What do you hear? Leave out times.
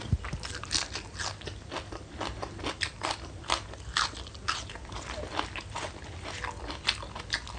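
Close-miked crunching and chewing of crispy fried mushroom and raw vegetables: an irregular run of crisp crackles and bites, one after another.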